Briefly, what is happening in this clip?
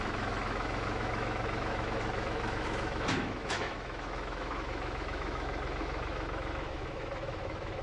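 New Holland compact tractor's diesel engine running steadily at close range.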